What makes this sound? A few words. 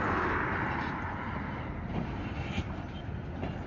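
freight train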